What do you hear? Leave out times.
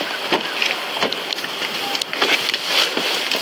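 Someone getting into a patrol car: footsteps and the rattle of duty gear against a body-worn camera.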